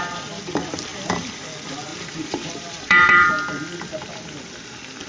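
Chicken frying and sizzling in an aluminium pot while a spatula stirs it, knocking lightly against the pot a few times. About two and a half seconds in, the spatula strikes the pot hard twice, and the pot rings out before fading.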